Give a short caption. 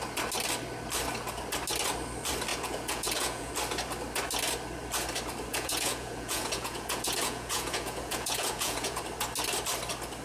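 Kodak Carousel 5600 slide projector changing slides one after another.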